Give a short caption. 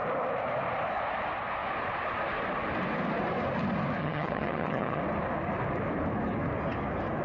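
Jet noise from a pair of Dassault Mirage 2000D fighters, each with a single SNECMA M53 turbofan, flying past in formation.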